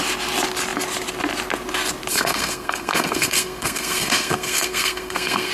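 Sheet of white printer paper crinkling as it is handled and folded, in many small, irregular crackles.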